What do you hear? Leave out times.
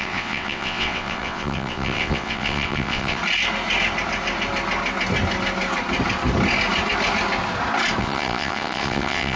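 City bus diesel engine running as the bus drives slowly along a muddy field track.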